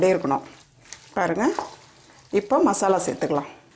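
Wooden spoon stirring a steel pot of vegetables frying in oil and masala, with a faint sizzle heard in the pauses between speech in Tamil.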